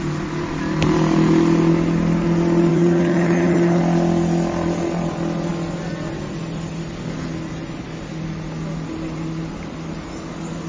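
Engine hum of a road vehicle passing along the boulevard, growing louder about a second in and then slowly fading away.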